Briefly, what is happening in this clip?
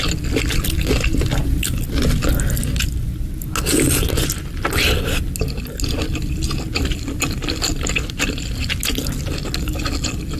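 Close-miked eating of spicy Indonesian beef meatballs in broth: steady chewing and biting with wet, squishy mouth sounds and scraping.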